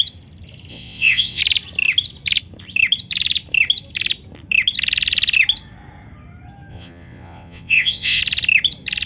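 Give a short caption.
Female prenjak, a small rufous-headed songbird, calling in repeated bursts of sharp, high chirps.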